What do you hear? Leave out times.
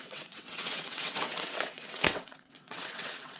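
Product packaging crinkling as it is handled, with a few sharp clicks.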